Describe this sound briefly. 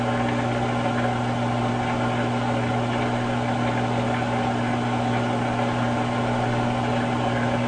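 Electrolux LWI13 washing machine in its final spin, the motor and drum running with a steady, even hum at constant speed.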